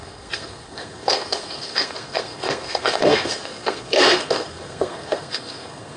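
Football being kicked about on a garden lawn: scattered thuds and scuffs of ball and feet, with a sharp thud about three seconds in and a louder knock just under a second later.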